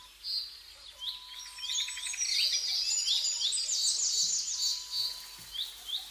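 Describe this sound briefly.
Small songbirds singing without a break: quick, repeated chirps and fast trilled phrases that overlap one another.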